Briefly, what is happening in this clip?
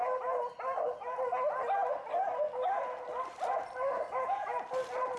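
Several beagles baying without a break as they run a rabbit's trail, their voices overlapping.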